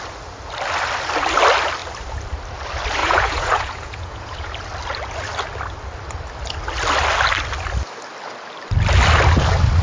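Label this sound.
canoe paddle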